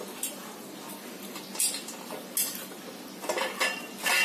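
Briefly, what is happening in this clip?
Scattered metal clinks and knocks from a stainless-steel exhaust pipe and its silencer being handled and fitted together.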